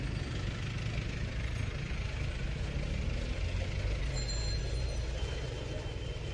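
Steady street traffic: a low engine rumble under a constant hiss, with no distinct knocks or strokes.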